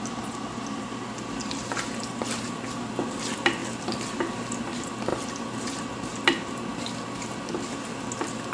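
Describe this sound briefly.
Whole spices (fennel seeds, bay leaves, star anise) frying gently in hot ghee in a stainless steel pot, a soft steady sizzle. A few light clicks later on come from a wooden spoon stirring in the pot.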